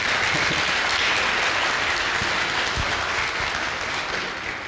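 Congregation applauding, many hands clapping together, slowly dying away near the end.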